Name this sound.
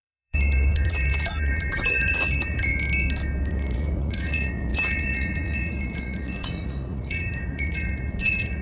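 wind chime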